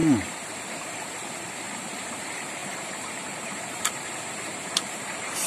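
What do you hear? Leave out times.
A man eating rice and omelette by hand and chewing.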